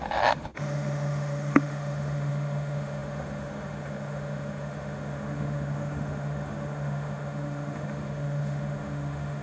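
A steady low mechanical hum that swells about half a second in, after a brief scratchy sound and a momentary drop. A sharp click comes about one and a half seconds in.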